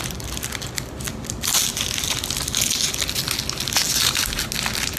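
Foil candy wrapper crinkling and tearing as it is pulled open by hand; the wrapper is glued shut. The crinkling eases briefly about a second in, then picks up again with a sharp crackle.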